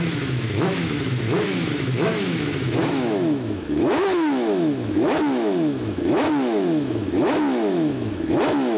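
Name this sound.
motorcycle exhaust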